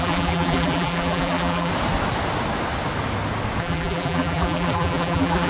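Ocean surf washing on the beach: a steady rushing that eases off mid-way and swells again.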